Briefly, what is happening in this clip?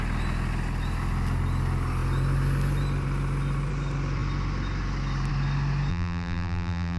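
Tata tanker truck's diesel engine running as the truck is manoeuvred into a new position, its pitch rising and falling.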